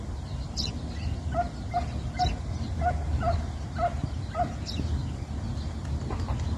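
Birds calling: a run of about seven short, evenly spaced mid-pitched notes, roughly two or three a second, with a few quick high chirps from another bird, over a low rumble.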